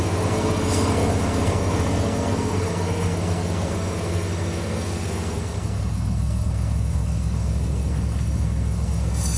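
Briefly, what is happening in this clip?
454 SS Chevy pickup's big-block V8 running through a full 3-inch exhaust with Magnaflow bullet mufflers.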